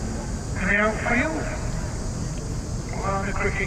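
Indistinct speech: a short phrase about a second in and more talk starting near the end, over a steady background hiss.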